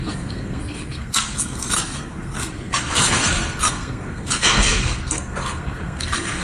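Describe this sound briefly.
A person chewing a mouthful of fresh raw herbs and greens.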